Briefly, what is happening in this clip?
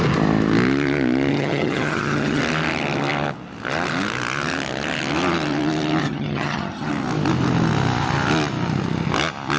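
Dirt bike engines revving hard on a motocross track, the pitch climbing and falling over and over as the riders open and shut the throttle through turns and jumps, with a few brief dips where the engine note drops away.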